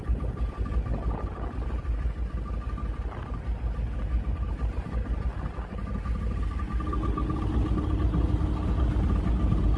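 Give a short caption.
Fishing boat's engine running steadily, a constant low rumble with a steady hum, under the rush of water and wind.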